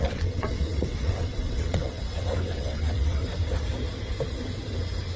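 Wooden spoon stirring small dried silver fish (mukene) and chopped peppers in an aluminium pot, with a few short scrapes and knocks of the spoon against the pot over a steady low rumble and hiss.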